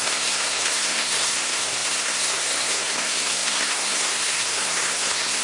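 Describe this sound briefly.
A faint outdoor background with a few faint high chirps.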